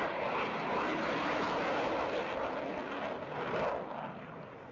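Military jet flying past, its engine noise loud and rushing, dropping off sharply about four seconds in as it pulls away.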